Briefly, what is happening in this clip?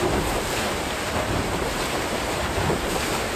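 Steady rush and churn of river water pouring out of a turning Archimedes-screw hydroelectric turbine into the tailrace, with a faint splash repeating at an even beat as the screw turns.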